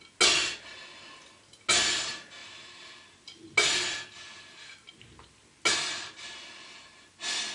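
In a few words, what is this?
breathing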